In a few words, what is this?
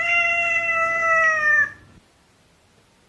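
cat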